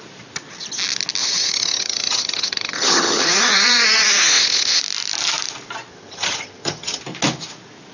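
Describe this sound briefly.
Small loose objects clicking, rattling and scraping in the bottom of a desk drawer as a cat's paw bats them around, in irregular taps.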